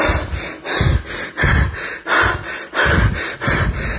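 A man's heavy, rapid breathing close to the phone's microphone, about six breaths, each with a rush of air on the mic.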